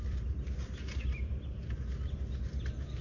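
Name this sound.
bird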